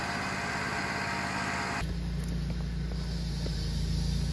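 Honda portable generator running with a steady low hum inside its enclosure. The hum becomes the loudest sound about halfway in. Before that there is a steady hiss.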